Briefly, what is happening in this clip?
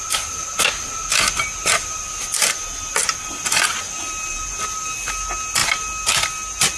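Hand hoe chopping into dry, stony soil while earthing up tomato plants.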